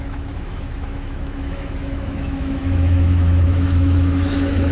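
SUV engine idling, a steady low exhaust hum that grows louder and fuller about three seconds in as the microphone passes close to the tailpipes.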